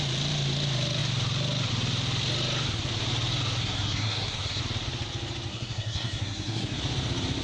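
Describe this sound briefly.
Honda Rancher 420 ATV's single-cylinder four-stroke engine running as it rolls through shallow floodwater and mud, with water splashing and a steady hiss.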